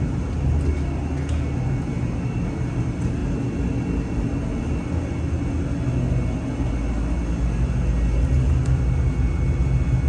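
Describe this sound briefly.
Steady low mechanical rumble with a thin, constant high whine, and a few faint clicks.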